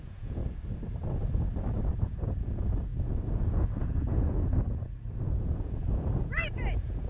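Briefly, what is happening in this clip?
Wind buffeting the microphone, a low rumble that rises and falls in gusts, with a compact tractor's engine running beneath it.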